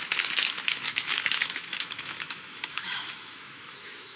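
Plastic zip bag crinkling as raw pork is shaken out of it into a frying pan. The crinkling is dense at first and dies away about halfway through, leaving a faint steady hiss.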